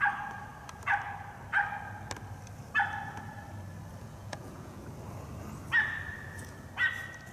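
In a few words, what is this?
dog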